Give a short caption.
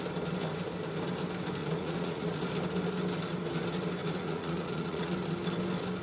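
Small animal-feed pellet mill running steadily, pressing a grain mix into pig-feed pellets.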